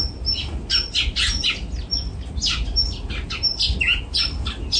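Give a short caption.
Eurasian tree sparrows chirping at a seed feeder, in quick clusters of short chirps.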